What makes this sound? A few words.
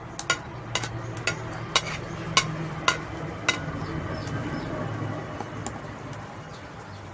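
rooster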